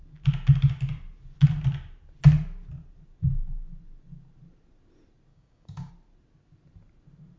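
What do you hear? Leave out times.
Computer keyboard typing.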